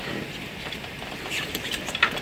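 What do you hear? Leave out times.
Wrench working an alternator mounting bolt by hand: mostly quiet.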